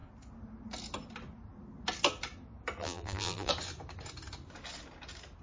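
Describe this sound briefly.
Socket ratchet clicking in short runs as the scooter's exhaust mounting bolts are undone.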